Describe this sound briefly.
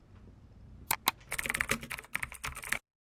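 Typing on a computer keyboard.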